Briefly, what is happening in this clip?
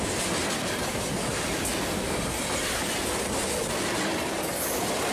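A train passing close by: a loud, steady rumble of wheels on the rails with scattered clicks.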